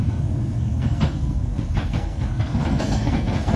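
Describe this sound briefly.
Passenger train running along the track, heard from aboard: a steady low rumble with sharp wheel clicks at irregular intervals.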